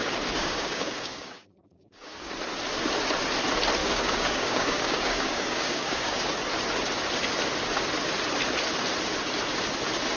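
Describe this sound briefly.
Steady, even rain sound.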